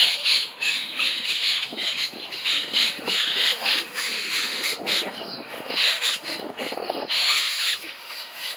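A flock of monk parakeets screeching at their communal stick nest: many harsh, overlapping squawks in a continuous din that thins a little near the end.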